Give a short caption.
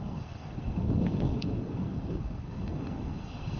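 Wind buffeting the microphone: an uneven low rumble that swells and drops in gusts, with a couple of faint ticks.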